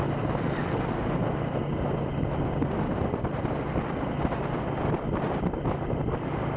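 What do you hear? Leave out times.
Wind rushing over a phone's microphone on a moving motorcycle, a steady dense noise with a low engine hum underneath.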